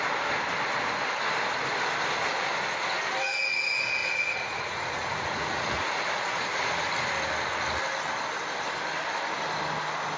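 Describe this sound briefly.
Two-car JR Hokkaido KiHa 40 diesel railcar set passing close by, its engines running over the rumble of the wheels on the rails.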